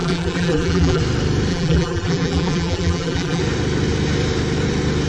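Steady low mechanical hum of a running motor, holding one constant pitch.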